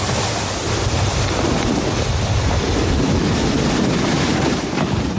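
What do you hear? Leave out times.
Skis sliding over groomed snow: a steady, faint hiss mixed with wind on the microphone.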